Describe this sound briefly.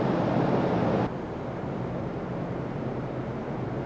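A ship's engines and exhaust from its funnel running at the quay: a steady roar with a low hum underneath.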